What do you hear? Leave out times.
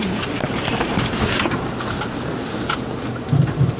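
Handling noise from a phone being set down.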